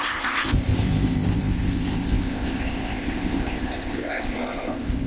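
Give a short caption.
Yamaha XJR1300's air-cooled four-cylinder engine starting through a Nojima full exhaust.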